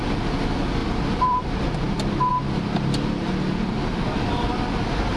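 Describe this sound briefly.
Steady car-cabin noise, with three short high beeps from the Changan CS75 Plus infotainment touchscreen as it is tapped.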